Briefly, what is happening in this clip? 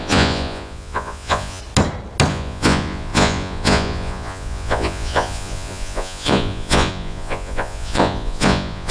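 Hammer knocking protruding nails back into timber weatherboards, nails that have worked out with the movement of the boards.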